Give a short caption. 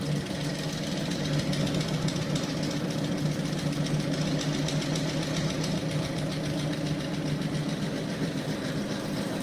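Homemade magnet-driven flywheel engine prototype running: a small electric motor spinning a stack of steel flywheel discs and a crank, giving a steady mechanical hum with a fast rattle.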